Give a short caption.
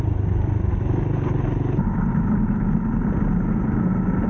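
Rusi KRY 200cc dirt bike's engine running under way, its pitch stepping up and down several times as engine speed changes, with a few short knocks.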